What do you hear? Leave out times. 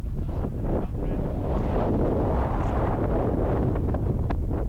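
Wind buffeting the microphone, a steady low rumble.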